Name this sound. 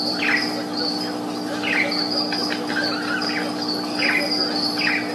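budgie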